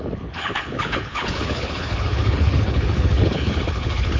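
A CF Moto 650MT's parallel-twin engine is started. It catches about one and a half seconds in and runs with a loud, steady, pulsing exhaust beat.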